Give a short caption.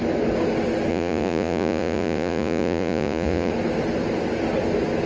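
Steady mechanical hum holding two constant low tones over an even hiss, unchanging throughout.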